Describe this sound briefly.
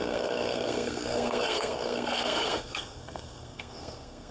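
Electric hand drill running a long bit into the seized worm-gear shaft of a Bridgeport mill's J-head rotation housing.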